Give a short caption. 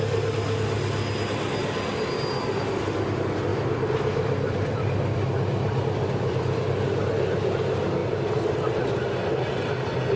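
SM42 diesel-electric locomotive pulling a train of old passenger carriages past.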